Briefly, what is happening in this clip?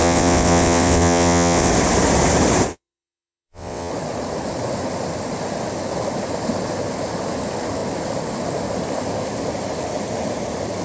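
Muddy floodwater from heavy rain rushing in spate, pouring over stone steps and surging along a flooded lane: a steady, loud rush of water.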